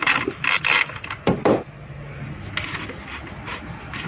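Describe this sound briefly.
Metal hand tools and fasteners clinking, rattling and scraping in an engine bay as a bolt behind the intake manifold is worked loose.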